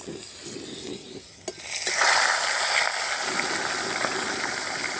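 Katla fish head slid into hot mustard oil in a kadai, setting off a sudden loud sizzle about one and a half seconds in that keeps on steadily as it fries.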